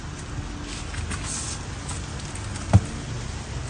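Steady low background rumble, with one sharp knock just before three seconds in, the loudest thing heard.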